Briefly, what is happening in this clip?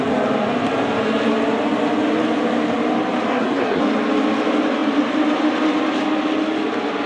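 A pack of Legends race cars, each with a Yamaha motorcycle engine, racing around a dirt oval. Many engines run hard at once, their pitches rising and falling as the cars speed up and slow down.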